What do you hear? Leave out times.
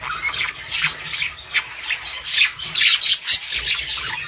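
Budgerigars chattering.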